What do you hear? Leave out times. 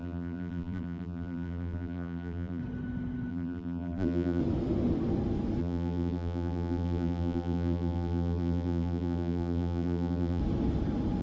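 Cabin noise of a Boeing 737-700 heard from a window seat.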